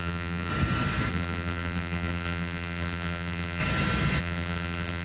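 Refrigeration vacuum pump running steadily while valved off from a freezer system under evacuation, holding it at deep vacuum.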